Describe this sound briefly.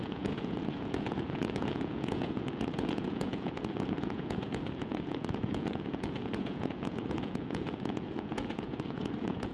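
City fireworks display going off in a dense, continuous barrage.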